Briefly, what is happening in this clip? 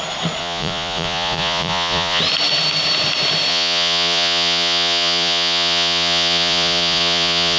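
Electric drill spinning a ceiling-fan motor converted into a neodymium-magnet alternator that is lighting a bulb.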